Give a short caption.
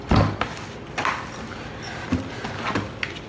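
Handling noise of small craft items in plastic packaging: a string of short, sharp taps and clicks.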